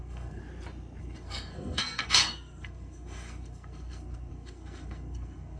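Thin aluminium aircraft rib clinking and rattling against the plywood bench as it is handled and set down, with the sharpest ringing clink about two seconds in. Softer scraping and light taps follow as a wooden block is fitted onto the rib's flange.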